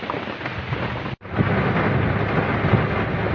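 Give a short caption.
Heavy tropical rain pouring down steadily.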